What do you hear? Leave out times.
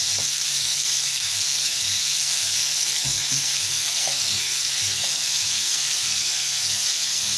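Chicken tenderloins frying in butter in a stainless steel pan, a steady sizzle throughout. A fork scrapes and taps against the pan as the pieces are turned over.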